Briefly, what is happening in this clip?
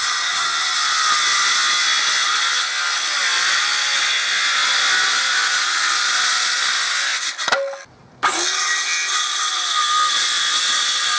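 Ryobi cordless circular saw cutting a 19 mm Tasmanian oak board: the blade runs steady and loud through the wood, with a high, hissing edge.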